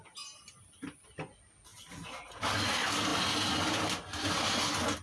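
Small clicks of handling, then a CRT TV's plastic cabinet scraping across a wooden workbench for about three seconds as the set is slid and turned, with a short break midway.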